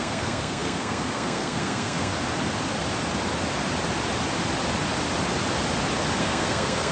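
Rushing water pouring through a small open gate of a river dam, a steady even rush that grows slowly louder.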